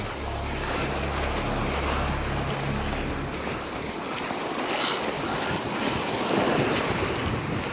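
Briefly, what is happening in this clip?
Wind on the microphone over surf washing against the jetty rocks.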